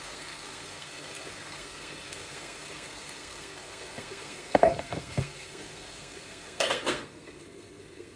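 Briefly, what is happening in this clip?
Callaloo tipped into a hot pot and sizzling: a loud hiss that starts suddenly and slowly fades, with a few knocks of a spoon against the pot later on.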